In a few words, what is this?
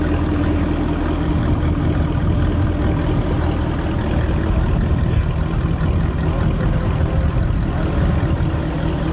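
car engine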